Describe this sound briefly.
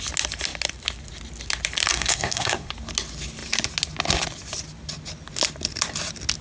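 A Pokémon Rebel Clash booster pack's foil wrapper being handled, crinkled and torn open by hand, heard as several runs of sharp crackles and rips.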